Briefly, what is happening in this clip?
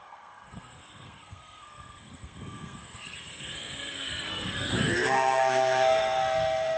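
Radio-controlled model of a twin-engine Fairchild C-123 Provider making a low pass overhead.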